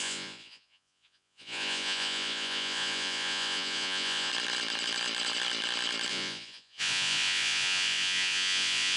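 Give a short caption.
Two-stroke chainsaw engine running loudly at a steady speed, broken by a few abrupt cuts.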